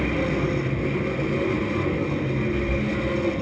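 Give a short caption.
Race car engine running at a fairly steady, moderate speed, heard from inside the open cockpit, its pitch wavering gently up and down without hard revving.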